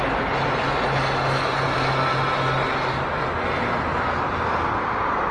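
City street traffic noise: a steady wash of vehicles on the road, with one engine's low hum that drops in pitch a little past halfway.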